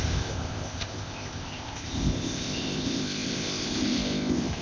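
Ford Focus ST engine pulling away at low speed, with a sudden thump about two seconds in and the engine note then rising as the car accelerates away.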